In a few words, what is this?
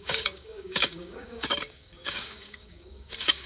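hoe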